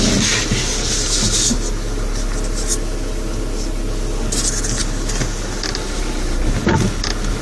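Scratching and rubbing handling noise from a phone held inside a car cabin, over a steady low hum, with a sharp click about six and a half seconds in.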